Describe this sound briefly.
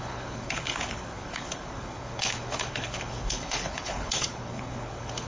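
Irregular key taps on a computer keyboard, keying numbers into a calculator program, over a faint steady low hum.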